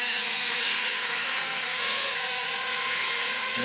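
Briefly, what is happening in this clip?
Small remote-control toy helicopter's electric rotor motor whirring steadily, a high even whine.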